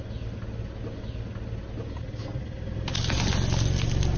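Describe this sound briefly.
Vehicle engine running low and steady while its tyres roll over and crush objects.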